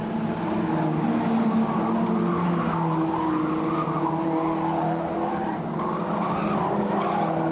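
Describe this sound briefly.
A pack of historic stock cars (old saloon cars) racing together on an oval, their engines running hard with pitches that keep shifting as cars rev and pass, over tyre skid noise.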